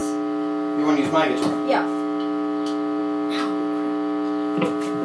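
Steady electrical mains hum, a buzz made of several held tones at one level, with a few faint clicks and murmurs passing through it.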